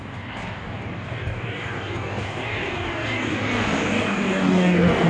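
A fixed-wing aircraft flying overhead, its engine noise growing louder to a peak about four and a half seconds in. Its low tone drops slightly in pitch as it passes.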